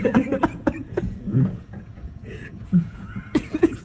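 Men chuckling and laughing briefly, with scattered sharp clicks and knocks of hand tools and parts being handled in a truck's engine bay, a cluster of knocks near the end.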